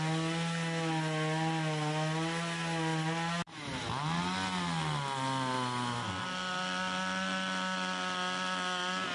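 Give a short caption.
Two-stroke chainsaw cutting into a mangium trunk at high revs, its pitch wavering under load and briefly dipping and rising again.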